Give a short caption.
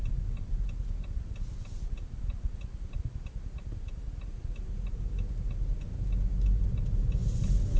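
Inside the cabin of a moving Jeep Compass 1.5 e-Hybrid: a steady low road and drivetrain rumble.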